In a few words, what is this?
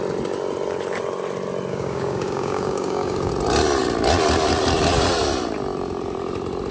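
chainsaw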